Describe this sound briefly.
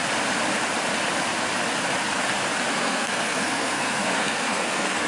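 Steady rush of flowing stream water, an even hiss at a constant level with no calls or other events in it.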